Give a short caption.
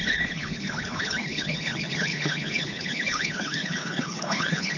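Spinning reel's drag buzzing in short, wavering runs as a hooked fish pulls line against the bent rod.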